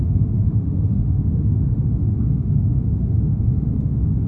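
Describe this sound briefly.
Steady low rumble of an Airbus A340's four jet engines at takeoff and climb power, heard from inside the cabin as the airliner lifts off and climbs away.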